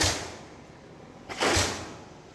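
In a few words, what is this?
pile driver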